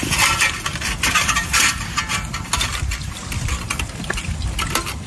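Thin titanium panels of a folding bush stove clinking and clicking as they are handled and slotted together, a run of light metallic clicks with a few sharper ones.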